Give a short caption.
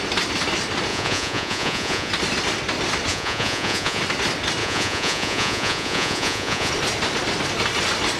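A freight train of tank wagons, behind an electric locomotive, rolling past close by: a steady rolling rumble with rapid clicking of wheels over the rail joints.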